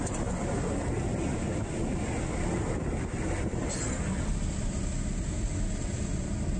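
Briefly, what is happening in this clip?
Vehicle driving on a gravel road, heard inside the cabin: a steady low rumble of engine and tyres on gravel.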